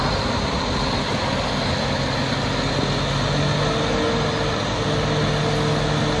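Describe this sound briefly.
Régiolis regional multiple unit running past and away.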